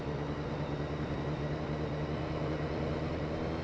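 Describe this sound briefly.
BMW S1000R's inline-four engine running at steady cruising revs, over a steady rush of wind noise.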